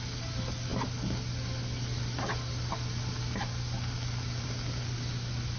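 Waffle iron steaming as cheesy keto waffle batter cooks, a steady hiss over a constant low hum, with a few faint clicks.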